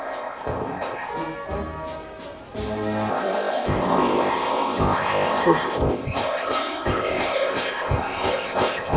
Pag, Gradska Glazba 2008
people on main town square are listening and youngster are playing around...